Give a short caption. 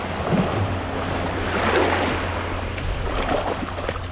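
Small surf washing over a sandy shoreline, with wind rumbling on the microphone.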